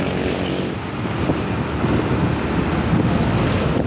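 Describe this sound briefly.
Motorcycle engine running at a steady speed while riding, over road and wind noise.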